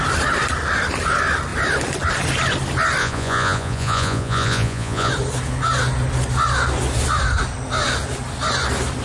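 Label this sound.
crow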